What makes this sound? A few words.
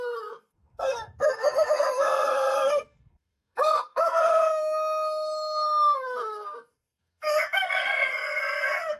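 rooster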